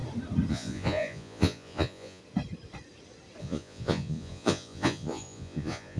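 Passenger train running, heard from inside the coach: an irregular run of sharp clacks and knocks from the wheels over rail joints and the carriage rattling, over a low rumble.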